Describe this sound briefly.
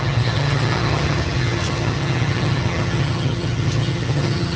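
Freight train with several diesel-electric locomotives passing close by, a loud dense rumble of engines and wheels on the rails.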